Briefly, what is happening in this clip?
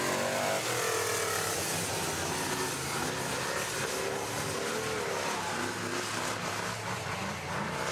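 Ultra4 off-road race car's V8 engine running hard on a dirt course, revving up and dropping back.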